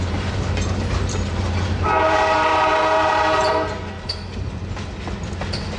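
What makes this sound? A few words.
train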